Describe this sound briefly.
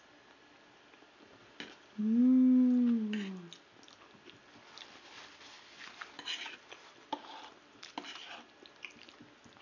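Close-up eating sounds of a person chewing mouthfuls of spaghetti in sauce, with small wet mouth clicks scattered throughout.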